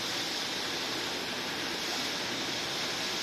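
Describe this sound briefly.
Automatic wire mesh welding machine line running.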